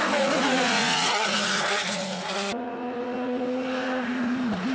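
Hillclimb racing car engines at full throttle. First a sports-prototype racing car's engine note falls as it passes. After an abrupt cut about two and a half seconds in, a single-seater's engine holds a steady high note, with a brief dip near the end.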